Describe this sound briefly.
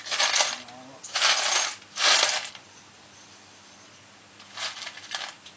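Loose metal nuts and bolts rattling and clinking in a metal biscuit tin as a hand rummages through them. It comes in several bursts.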